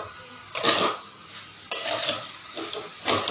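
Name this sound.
spatula in pan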